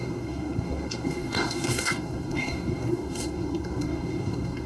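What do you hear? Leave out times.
A few light clinks and taps of tableware as a meal is eaten.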